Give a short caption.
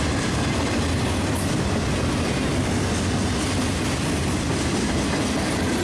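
Freight train of boxcars and tank cars rolling past close by: the steady, loud rumble and clatter of steel wheels on the rails.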